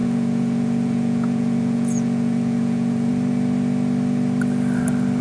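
Steady electrical hum and hiss of the recording's background, with a faint click about five seconds in.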